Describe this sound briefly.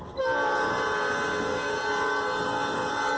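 Norfolk Southern diesel locomotive's air horn sounding the grade-crossing signal: long, long, short, long blasts.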